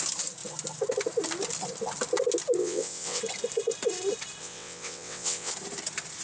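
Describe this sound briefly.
Domestic pigeons pecking grain from a plastic-bottle feeder, with many sharp taps and clicks and a few wing flaps. Low cooing comes in short bouts.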